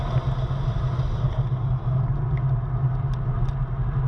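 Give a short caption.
Steady wind noise buffeting the microphone of a handlebar-mounted camera on a road bike descending at speed, with tyre and road rumble and a few small clicks from the bike.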